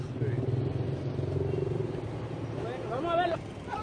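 A motor vehicle's engine running steadily close by, a low even hum, with a few words of a voice over it about three seconds in.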